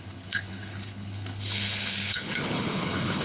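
Jetboil Flash canister stove being lit: a steady gas hiss starts about halfway in, a sharp click of the push-button igniter follows, and the burner keeps running with a steady hiss. A low engine hum from a passing truck fades out under it.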